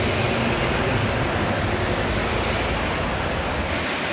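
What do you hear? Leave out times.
Rushing water of the Little River, a mountain stream, making a steady hiss that shifts slightly in level a few times, with some low rumble underneath.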